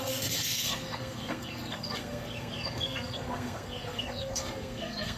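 Chickens calling nearby in short, high, falling chirps, about two a second, throughout. About half a second in, a brief louder scraping clatter as a wire-mesh fence panel is handled on the tiled floor.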